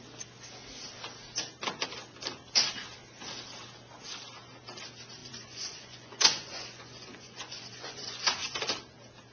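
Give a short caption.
Irregular knocks, taps and short scrapes of foam blocks and tools being handled on a hard benchtop.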